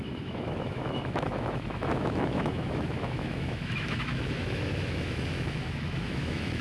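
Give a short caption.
Motorcycle engines idling steadily, picked up by a bike-mounted camera.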